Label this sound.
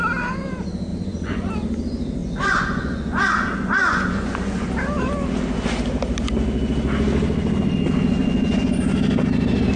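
cat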